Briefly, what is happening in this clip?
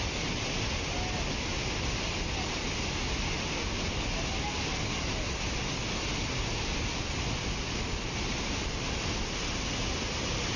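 Water of a small waterfall pouring over a dam's overflow: a loud, unbroken rush.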